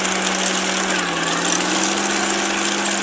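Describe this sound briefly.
Heng Long 1/16 Tiger 1 RC tank driving over gravel.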